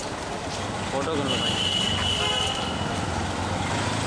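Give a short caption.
Street traffic.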